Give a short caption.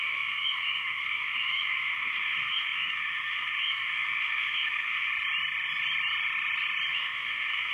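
Dense chorus of many frogs calling at once after heavy rain, a steady wall of overlapping calls.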